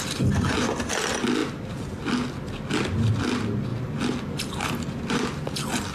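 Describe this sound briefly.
Hard clear ice being bitten and chewed.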